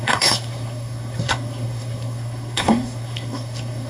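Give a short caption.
A spoon clinking against a glass mixing bowl while stirring shrimp ceviche.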